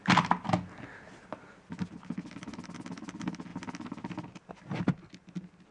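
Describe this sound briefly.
Handling and screwdriver work on a plastic-bodied power drill as a part is fitted back on: a run of quick small clicks and rattles.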